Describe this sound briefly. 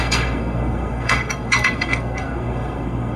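Carriage bolts clinking against the metal plate of a belt grinder's tilting mount as they are pushed up through its slots by hand.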